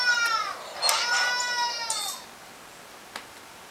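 Two long, high-pitched wailing calls, the second longer, each falling in pitch at the end, followed by a faint click.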